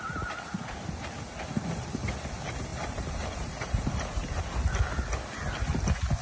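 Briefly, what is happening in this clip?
Hoofbeats of an Andalusian stallion moving under saddle on soft arena sand, a run of irregular muffled thuds.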